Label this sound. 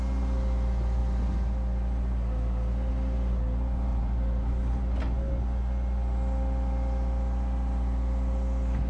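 excavator engine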